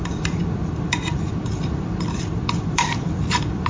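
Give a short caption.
Ground spices being scraped and tapped off a plastic tray into a glass bowl with a spatula: a run of light scrapes and clicks.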